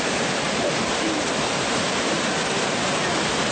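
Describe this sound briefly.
Pacific surf washing up on a sandy beach: a steady rush of breaking waves and foaming backwash.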